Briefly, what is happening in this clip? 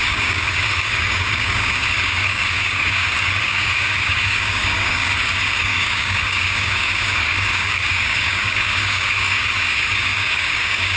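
Kawasaki ZX-6R inline-four sport bike cruising at steady freeway speed, heard from a camera mounted on the bike: a loud, unchanging rush of wind over the microphone mixed with the drone of engine and road. No revving or gear changes.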